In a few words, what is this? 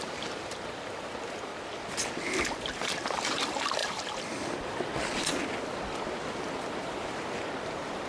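stream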